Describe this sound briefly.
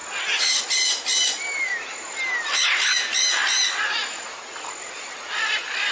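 Several birds calling.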